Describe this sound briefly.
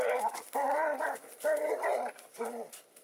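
A retriever-type dog barking and growl-vocalizing in rough play with another dog.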